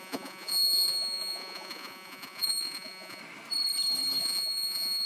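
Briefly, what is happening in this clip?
SKD-600 electric pipe cutting and beveling machine cutting a large steel pipe. Its rotating tool ring runs with a steady machine sound, while the cutting tool squeals against the steel in high screeches.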